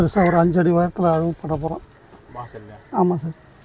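A man talking in short, quick phrases, with a pause in the middle and another near the end.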